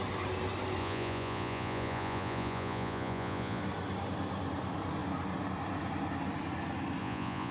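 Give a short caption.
Tracked rice combine harvester running while cutting and threshing: a steady engine and machinery drone that slowly fades as the machine works away from the listener.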